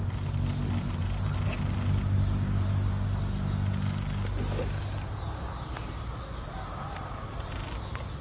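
Steady high insect chirring, with a low pitched hum that stops about halfway through, and a few light clicks of a metal spoon against a plate.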